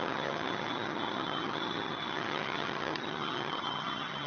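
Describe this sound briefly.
Steady city street and traffic noise as a V3A-93 articulated tram passes close by through a stop and pulls away.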